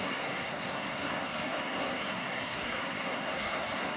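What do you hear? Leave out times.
Volvo street sweeper truck with a Scarab sweeper body working, its engine, rotating gutter brush and suction running together as a steady, even rushing noise with a faint high whine.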